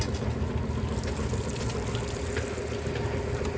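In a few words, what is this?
boat engine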